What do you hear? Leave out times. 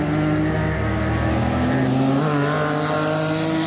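Vintage sports racing cars accelerating past at full throttle.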